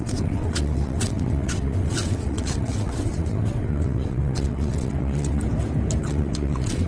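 Close-up chewing and crunching of raw lettuce leaves and hand-eaten food, heard as many short crisp clicks, over a steady low rumble.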